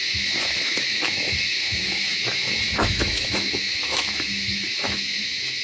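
Steady high-pitched chorus of insects such as crickets, a faint continuous drone, with a few sharp clicks, the loudest about halfway through.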